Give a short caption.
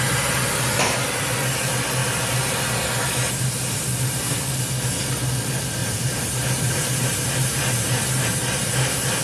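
Oxy-fuel gas welding torch flame burning with a steady hiss while heating a steel pipe joint.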